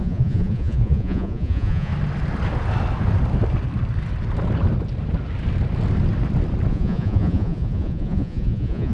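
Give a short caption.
Twin Suzuki outboard motors running steadily under way, a constant low rumble, with wind buffeting the microphone and water rushing past the stern.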